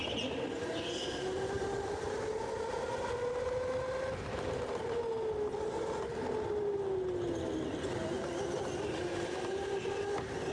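Electric go-kart motor whining at speed, its pitch climbing, dipping about halfway through as the kart slows, then climbing again.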